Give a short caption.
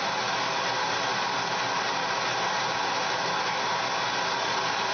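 Gas torch flame burning steadily into a crucible, a loud continuous rushing roar that does not change, as it heats silver to melting for a pour.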